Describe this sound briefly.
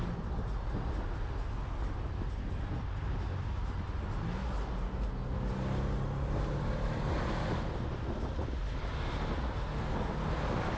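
BMW Z4's engine running while the car is driven, heard with steady road and wind noise.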